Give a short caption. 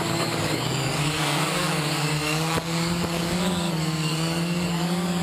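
Multirotor drone's electric motors and propellers buzzing, heard from the camera on the drone itself.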